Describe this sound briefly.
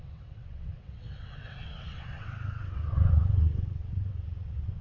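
A vehicle going by.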